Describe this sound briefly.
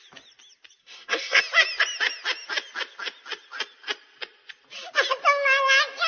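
Laughter in three bursts of rapid 'ha' pulses, the last ending in a held, wavering note.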